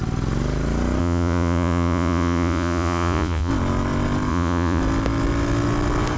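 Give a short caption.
Royal Enfield 650 parallel-twin motorcycle on an aftermarket exhaust, accelerating hard through the gears, heard from the rider's seat: the engine note climbs and drops at each upshift.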